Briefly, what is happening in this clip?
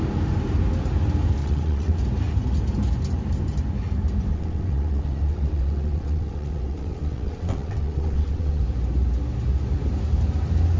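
Air-cooled flat-four engine of a vintage Volkswagen single-cab pickup running steadily on the road, with its drone and road noise swelling a little in places. The engine has a freshly rebuilt fuel pump and a new tune-up, and it runs well.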